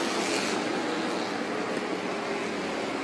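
Steady track ambience of small race cars running at a distance: an even, hiss-like hum with no clear engine note.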